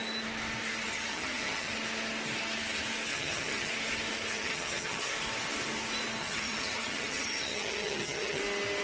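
Cardboard shredding and baling machinery running steadily: an even whirring noise over a low steady hum, with a second steady tone joining about seven and a half seconds in.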